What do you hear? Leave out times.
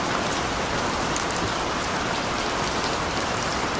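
Steady rain falling.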